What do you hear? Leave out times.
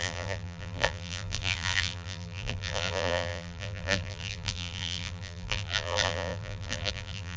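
Stampin' Seal tape runner drawn along the edges of a cardstock panel: several short, faint rasping strokes as the adhesive tape is laid down, with a few light clicks and paper rustling between them.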